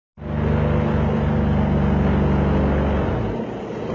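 A motor vehicle's engine running at a steady speed, easing off shortly before the end.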